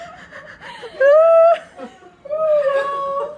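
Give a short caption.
A small group of people laughing, with two long, high-pitched drawn-out laughs.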